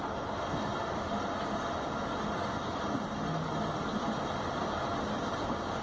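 Passenger train running along the track, heard from alongside a carriage: a steady rumble of wheels on rails and rushing air.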